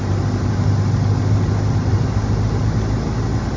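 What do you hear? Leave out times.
Steady engine and road rumble inside a moving car's cabin, with a low hum.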